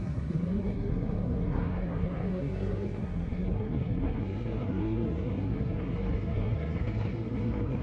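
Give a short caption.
Motorcycle engine running on the move, its pitch rising and falling with the throttle, under a steady rush of wind on the microphone.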